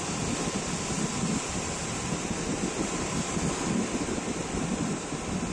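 Small sea waves breaking and washing up a beach in a steady surf noise, with wind buffeting the microphone in an uneven low rumble.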